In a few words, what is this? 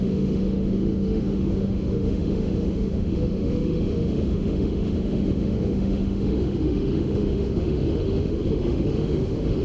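car engine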